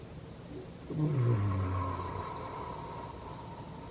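A woman's low hum, falling in pitch, starting about a second in and lasting just over a second.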